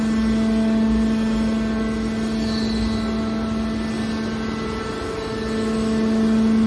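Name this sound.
metal baler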